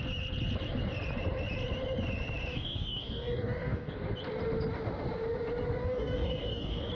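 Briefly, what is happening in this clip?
Electric go-kart driven hard, heard from the seat: the motor's whine wavers up and down with speed over a steady rumble, and the tyres squeal in repeated bursts through the corners.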